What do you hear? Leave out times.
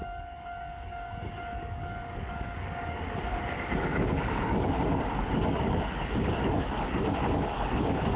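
A level-crossing warning bell rings steadily and repeatedly as a Hokuso Railway 7500-series electric commuter train approaches.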